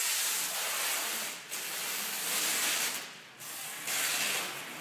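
Clear protective plastic film being peeled off the face of a large mounted photographic print, in a run of about five noisy, hissing pulls, each about a second long.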